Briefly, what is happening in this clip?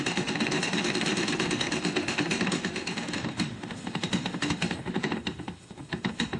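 Clams, fish and shrimp steaming in a covered tajine pot: a steady hiss with a low hum.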